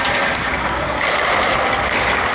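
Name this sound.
hockey puck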